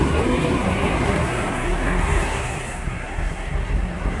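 Road traffic on a wet city street: engines and tyre noise from passing cars, with a double-decker bus close by at first and a car's tyre hiss swelling about two seconds in.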